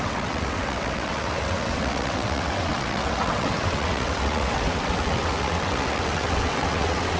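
Water rushing steadily through a small dam and tunnel water channel, a loud, even rush with no breaks.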